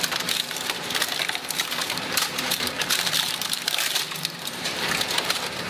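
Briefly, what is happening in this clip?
Twin-shaft shredder's rotating cutter discs crushing plastic toy cars: continuous cracking and splintering of plastic over the machine's steady hum.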